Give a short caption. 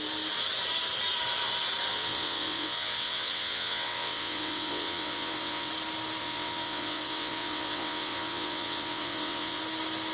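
Electric blender running steadily, grinding dry cornbread stuffing into crumbs; its hum breaks off briefly a few times.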